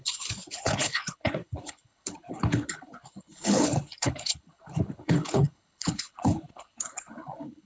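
Paper textbook being handled and a page turned close to the microphone: scattered taps and rustles, with a longer paper swish about three and a half seconds in as the page goes over.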